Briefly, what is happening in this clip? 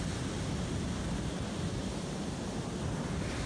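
Heavy ocean surf breaking and washing up a sandy beach: a continuous rushing of water that swells and eases as sets come in.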